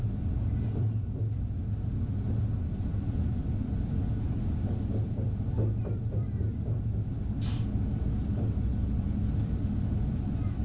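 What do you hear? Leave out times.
Regional passenger train running at speed, heard from the driver's cab: a steady low rumble.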